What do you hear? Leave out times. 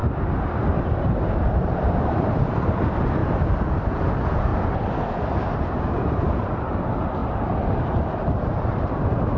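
Steady motorway traffic noise: lorries and cars passing at speed, their tyres on the road and diesel engines blending into one continuous rush.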